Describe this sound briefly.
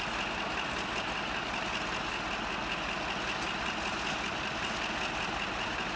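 Hymek D7076 diesel-hydraulic locomotive's Maybach V16 diesel engine running steadily at low power as the locomotive moves slowly and stands at the platform, with a steady high whine over the engine note.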